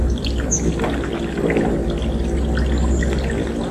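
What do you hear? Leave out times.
Water splashing and dripping at a bird pond, in irregular short splashes.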